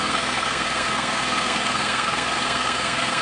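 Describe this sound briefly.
1972 Elna Supermatic SU 62C sewing machine running continuously at a steady speed, its motor and needle mechanism stitching free-motion with the machine's feed not moving the fabric. The sound holds one steady pitch with a high hum throughout.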